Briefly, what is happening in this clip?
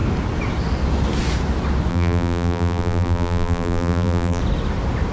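Outdoor riverside ambience: a steady low rumble with faint, scattered short bird chirps and a few soft clicks.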